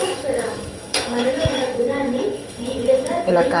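Dosa sizzling on a hot tawa, with a sharp click about a second in.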